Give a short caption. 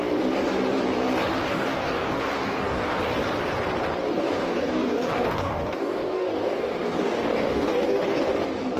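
Motorcycle engine running hard as it circles the vertical wooden wall of a wall-of-death drum.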